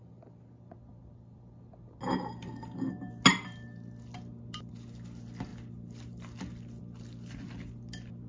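Tableware clinking against a ceramic bowl: a clatter a little after two seconds in and one sharp clink about a second later, then scattered small clicks as noodles are mixed in the bowl.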